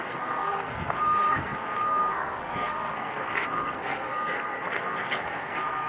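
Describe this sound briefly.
A Russell terrier digging in loose soil, its front paws scraping and throwing dirt in quick, irregular strokes. A faint high beep repeats in short dashes behind it.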